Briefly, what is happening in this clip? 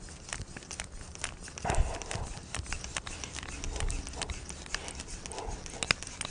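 Knife blade of hard powdered R2/SG2 steel stroked back and forth on a wet 1000-grit Japanese waterstone: a quiet, gritty scraping made of many fine scratches, stroke after stroke.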